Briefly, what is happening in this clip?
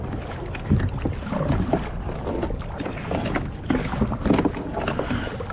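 Water splashing and sloshing around a kayak, with irregular knocks against the hull.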